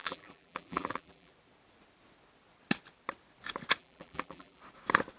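Footsteps crunching and shuffling through dry leaf litter, with irregular short clicks and rustles of gear.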